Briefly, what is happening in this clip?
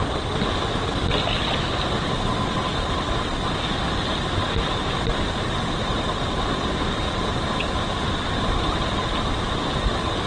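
Shallow gravel-bottomed salmon creek running, a faint steady rush of water.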